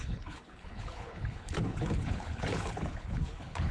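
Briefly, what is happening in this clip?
Canoe being paddled: paddle strokes in the water with a few sharp knocks, over wind rumbling on the microphone.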